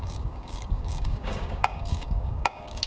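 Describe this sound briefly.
Ratchet wrench clicking in irregular runs as the thermostat-housing bolts are run down, with a few sharper single clicks.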